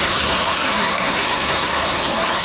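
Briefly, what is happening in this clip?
Beef brisket, bean sprouts and vegetables sizzling in a hot wok as they are stir-fried: a steady frying hiss with small clicks and scrapes from the wooden spatula.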